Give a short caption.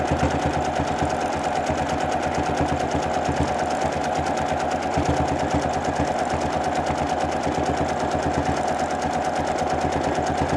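Domestic sewing machine free-motion quilting, running steadily at speed with rapid, even needle strokes over a constant motor whine.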